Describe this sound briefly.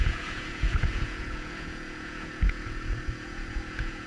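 Yamaha TW200's single-cylinder four-stroke engine running at a steady pace while riding over gravel and sand. Constant irregular low thumps of wind buffeting the microphone.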